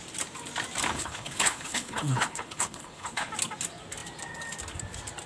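Irregular sharp clicks and light scratches, many to the second, from junglefowl pecking and scratching among gravel and debris.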